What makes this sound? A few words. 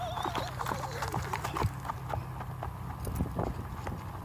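horse hooves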